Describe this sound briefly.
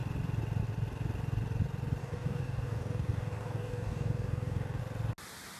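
Motorcycle engine running steadily at road speed.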